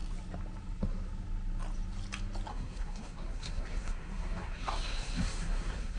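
A golden retriever chewing and biting its food, with small wet smacks and clicks scattered through, over a low steady hum.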